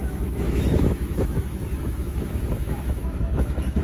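LiAZ-677MB city bus running, a steady low engine rumble with short knocks and rattles over it, and wind on the microphone.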